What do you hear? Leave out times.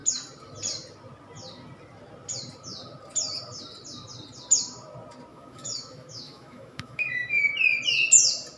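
Caged brown-chested jungle flycatcher (sikatan rimba dada coklat) singing.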